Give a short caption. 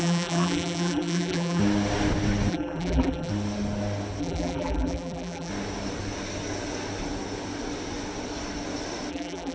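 Twin turboprop engines of a de Havilland Canada DHC-6 Twin Otter spooling up to takeoff power.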